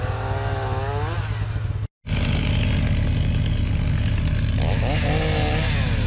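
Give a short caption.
Snowmobile engine running at speed, heard from the rider's seat: a steady drone whose pitch steps up and down as the throttle changes.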